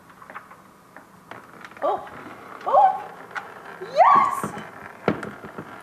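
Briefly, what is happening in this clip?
A woman's short wordless vocal sounds, exclamations and laughs, in several bursts over a faint steady hum.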